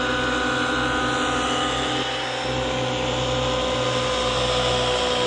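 Nitro glow engines and rotors of 700-size RC helicopters running hard in aerobatic flight: a steady high mechanical whine that shifts a little in pitch about two seconds in.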